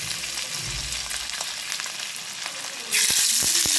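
Breadcrumb-coated cauliflower florets (gobi 65) sizzling as they deep-fry in hot oil. Near the end the sizzle suddenly grows louder and brighter as more florets are dropped into the oil, with a few dull knocks.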